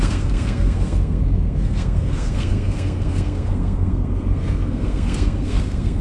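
Wind buffeting the microphone in a steady low rumble, with a few faint short ticks now and then.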